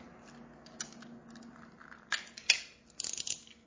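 Adhesive tape being applied by hand to card stock: a quiet first couple of seconds, then a few sharp clicks and short crisp rasps, the sharpest click a little before three seconds in.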